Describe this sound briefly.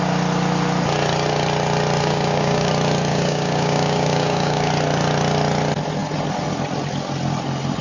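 Small gasoline engine of a rear-tine garden tiller running steadily.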